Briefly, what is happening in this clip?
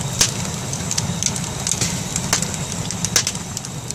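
Wood fire crackling.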